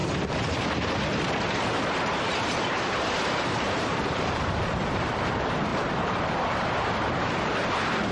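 A loud, steady rushing noise with a low rumble underneath, unbroken throughout.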